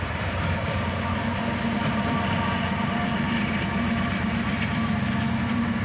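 Norfolk Southern GE AC44C6M (DC-to-AC rebuild) diesel locomotive passing close by: steady low diesel engine drone over the rolling of its steel wheels on the rails. The engine drone strengthens about a second in.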